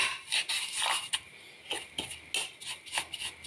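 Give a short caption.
Metal spoon scraping and clicking against a plate while mashing butter, brown sugar and cinnamon powder together into a paste.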